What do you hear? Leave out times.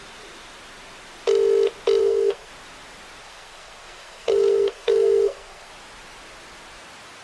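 A telephone ringing with the British double-ring cadence.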